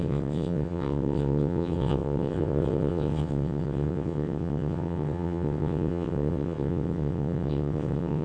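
Steady low mechanical hum, like an engine running, with a few faint scattered ticks.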